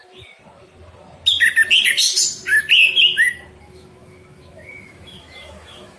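Orange-headed thrush singing one loud, rapid, varied phrase lasting about two seconds, starting a little under one and a half seconds in. Faint chirps of other birds are heard before and after it.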